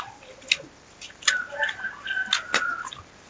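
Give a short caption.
Chewing and mouth noises close to the microphone as grilled fish is eaten.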